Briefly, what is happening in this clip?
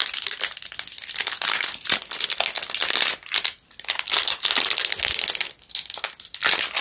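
Foil wrappers of Kinder Cards biscuit packets crinkling as they are handled. The crinkling comes in irregular bursts with short pauses.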